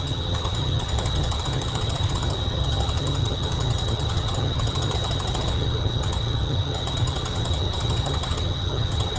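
Steady low electrical hum and a thin, steady high whine from the recording setup, with faint patches of rapid ticking from computer use at the desk.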